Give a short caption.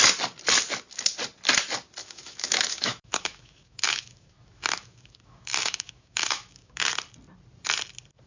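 Hands kneading slime. First comes crunchy foam-bead slime crackling densely as it is squeezed.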